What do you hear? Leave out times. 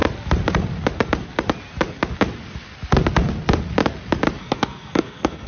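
Aerial fireworks shells bursting in quick succession.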